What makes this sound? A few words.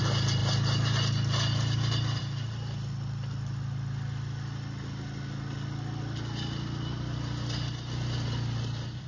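ATV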